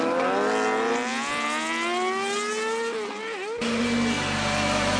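A sport motorcycle's engine accelerating, its pitch rising steadily for about three and a half seconds. About four seconds in it cuts off abruptly, and a low steady hum follows.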